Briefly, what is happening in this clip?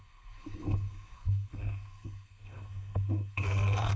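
Muffled underwater sound of a spearfisher swimming: water surging and sloshing against the camera in uneven waves.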